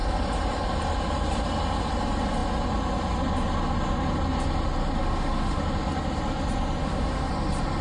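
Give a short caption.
Tour bus engine running steadily with a low rumble.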